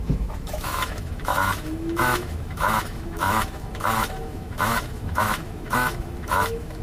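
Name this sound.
sewing machine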